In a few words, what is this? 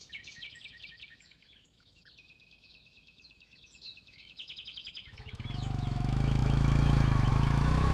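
vehicle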